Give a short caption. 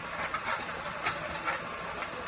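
People talking indistinctly over the steady hum of a running engine.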